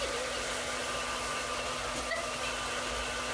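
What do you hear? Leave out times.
A steady whirring, rushing noise with a constant hum under it, like a small electric appliance such as a blower running.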